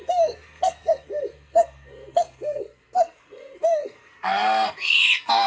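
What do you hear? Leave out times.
A man imitating pigeon cooing with his voice.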